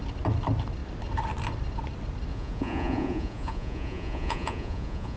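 A few faint light clicks and a soft rustle as small engine parts are handled by gloved hands.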